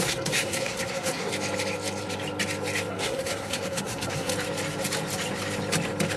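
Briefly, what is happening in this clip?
Parts-washer pump humming steadily as cleaning solvent runs from its hose onto a greasy Volvo 240 steering rack in the tank.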